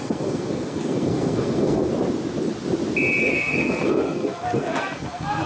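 Sideline sound of a rugby match: wind on the microphone and spectators talking, with one steady whistle blast of about a second a little past the middle, followed by shouts.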